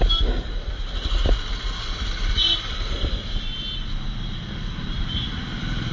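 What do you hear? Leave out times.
Steady low rumble of road traffic, with a few short knocks.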